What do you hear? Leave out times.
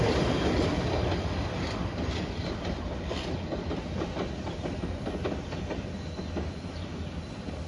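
SEPTA Market–Frankford Line M-4 subway-elevated train pulling away from the station.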